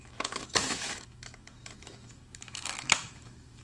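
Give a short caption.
Handling and unpacking of a boxed Funko Pop vinyl figure: irregular clicks and taps from the cardboard box and crinkling rustles of the clear plastic bag as the figure is pulled out of it.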